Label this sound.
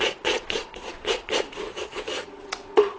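sandpaper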